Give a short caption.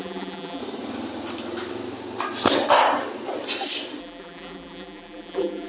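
Wooden kitchen cabinet door being swung open and shut.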